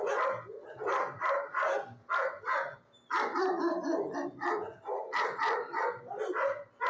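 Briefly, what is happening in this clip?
Shelter dogs barking almost without pause, many barks overlapping one another.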